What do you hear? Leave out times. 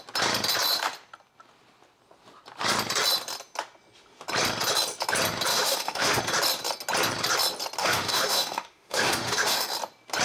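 Homelite Z3300 two-stroke chainsaw being pull-started: a long run of short cranking bursts on the starter cord.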